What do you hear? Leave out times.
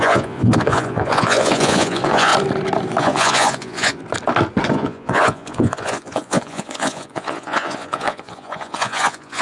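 Plastic wrapping on trading-card boxes and packs being torn and crinkled, with cardboard boxes handled and knocked on the table.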